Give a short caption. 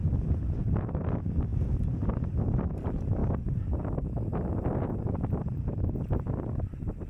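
Wind buffeting the microphone of a camera on a mountain bike rider descending dry dirt singletrack, with a constant rumble of knobby tyres over rough ground and frequent short rattles and knocks from the bike.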